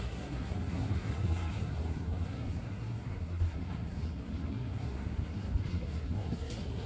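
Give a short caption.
Double-stack intermodal freight train rolling past.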